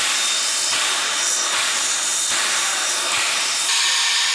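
Steam hissing from a Willamette geared locomotive, a Shay-type engine. The hiss starts suddenly and shifts in tone about every second.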